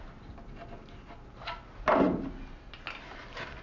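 Hand knife cutting and scraping into a soft poplar-wood clog in a series of separate strokes, the loudest about two seconds in.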